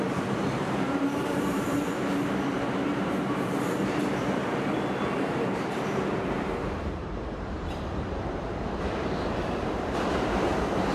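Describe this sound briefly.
New York City Subway train pulling into an underground station, running on the rails with some wheel squeal.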